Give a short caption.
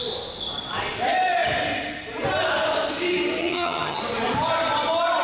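Basketball game in a hardwood gym: the ball bouncing on the court and players' voices echoing in the hall.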